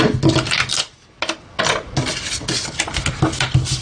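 Paper and cardstock strips handled and laid onto a card base on a desk: a run of light clicks and taps with paper rustle, broken by a brief pause about a second in.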